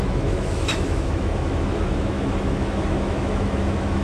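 Steady low rumble and hum inside a ship's elevator car as it travels up, with one brief click about a second in.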